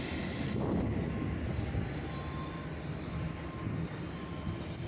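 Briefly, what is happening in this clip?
Passenger cars of an arriving Amtrak train rolling slowly past.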